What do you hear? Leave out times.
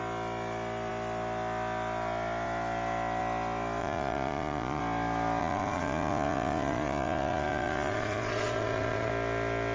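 Pest-control compressor sprayer unit running with a steady mechanical hum.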